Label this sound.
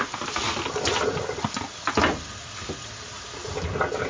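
kitchen handling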